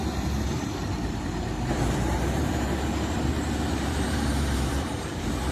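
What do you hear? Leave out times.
Caterpillar 950E wheel loader's diesel engine running and revving up and down in repeated cycles as the loader works, with a high whine that rises as it revs and drops as it eases off.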